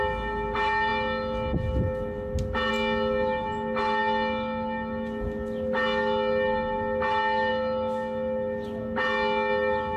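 A church bell tolling in an uneven rhythm, struck about every one to two seconds, each strike ringing on into the next. There is a brief low thud about one and a half seconds in.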